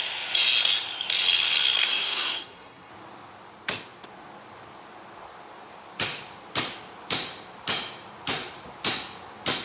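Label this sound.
angle grinder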